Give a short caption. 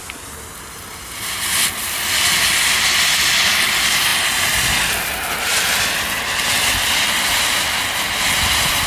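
Lesli Peacock firework fountain spraying sparks.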